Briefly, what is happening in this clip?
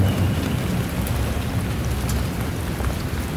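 Steady rain falling on a shallow puddle and wet ground, with many individual drops ticking on the water.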